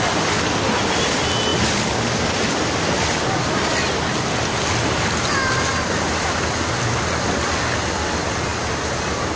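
Steady rushing noise of surf in a large wave pool, mixed with wind on the microphone.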